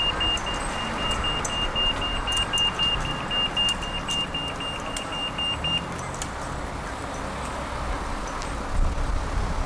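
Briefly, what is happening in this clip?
Street traffic.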